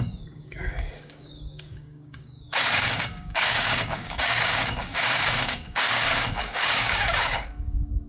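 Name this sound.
air ratchet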